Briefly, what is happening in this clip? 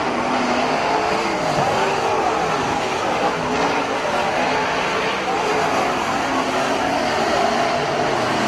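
Winged sprint cars racing on a dirt oval, their V8 engines revving up and down as they lap.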